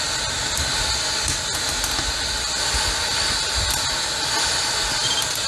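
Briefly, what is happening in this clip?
Wood fire in the rocket stove's firebox crackling.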